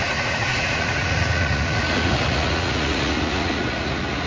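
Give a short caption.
Locomotive-hauled passenger train passing.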